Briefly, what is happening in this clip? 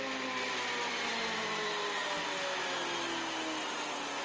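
Thickness planer switched on, its motor and cutterhead spinning up at once to a steady whine while a board's edge is fed through.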